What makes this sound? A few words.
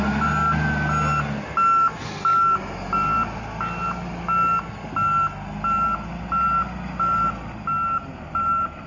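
reversing alarm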